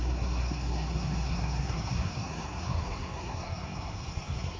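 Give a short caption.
Pen-style mini polisher's small electric motor running, its foam pad buffing car paint.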